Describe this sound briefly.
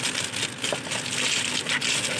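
Shiny metallic foil gift wrap crinkling and crackling in irregular bursts as hands handle and pull at a wrapped parcel.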